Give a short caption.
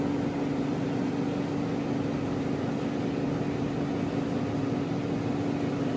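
Timesavers 137-1HP75 wide belt sander running with no workpiece.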